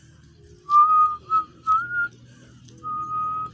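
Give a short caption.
A person whistling a slow tune by mouth: a string of held notes with short slides between them.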